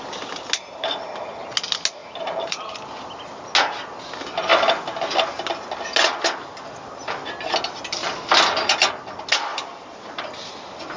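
Camp cookware and utensils being handled: irregular clicks, taps and light clatter, with a few sharper knocks spread through.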